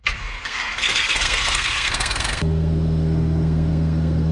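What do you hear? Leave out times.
Piper Super Cub's engine being started by hand-propping.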